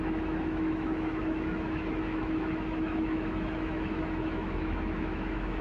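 Patrol boat under way: its engines run with a steady low rumble and a constant hum, over an even rush of wind and water along the hull.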